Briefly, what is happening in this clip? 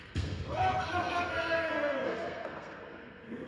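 Cricket bat striking the ball with a sharp crack that rings out in a large hall.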